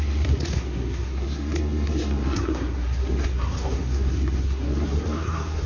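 Birds calling, with low repeated cooing, over a steady low rumble and scattered small clicks.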